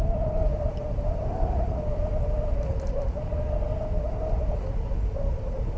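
Bicycle rolling along a paved trail: a steady low rumble of wind and road noise on the microphone, with a steady hum that wavers slightly in pitch.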